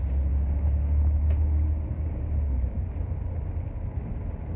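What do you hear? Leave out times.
Bus engine and road noise heard from inside the bus.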